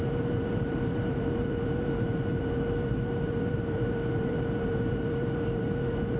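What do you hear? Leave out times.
Cabin noise inside a Boeing 737-700 descending on approach: the steady drone of its CFM56-7B turbofan engines and rushing airflow, with a constant hum-like tone over it.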